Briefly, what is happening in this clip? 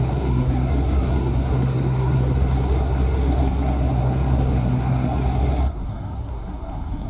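Mini excavator's diesel engine running at a steady speed, a low even hum.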